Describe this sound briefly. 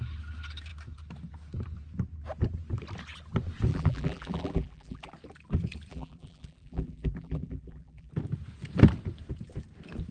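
Fishing rod, reel and line being handled while a snapper is reeled in and lifted out of the water beside a jet ski: irregular clicks and knocks of the gear against the craft, with one sharp knock late on.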